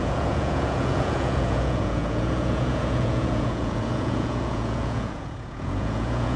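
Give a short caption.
JCB 3DX backhoe loader's diesel engine working under load as the front bucket pushes soil, its pitch rising and falling again and again as the throttle opens and eases.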